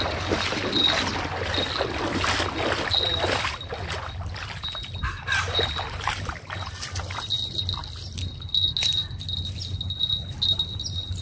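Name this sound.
water splashing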